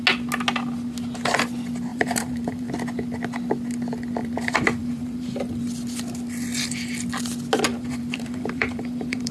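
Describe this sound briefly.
Wooden craft stick stirring and scraping thick slime mixture in a plastic bowl: faint, irregular clicks, scrapes and wet squelches over a steady low hum.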